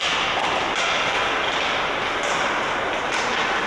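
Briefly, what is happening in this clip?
Ice hockey rink play.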